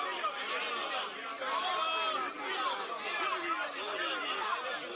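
Many people's voices talking over one another at once, a steady crowd chatter.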